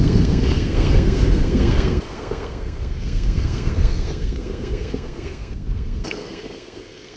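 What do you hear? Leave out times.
Wind buffeting a GoPro's microphone while skiing downhill, a heavy low rush with hiss.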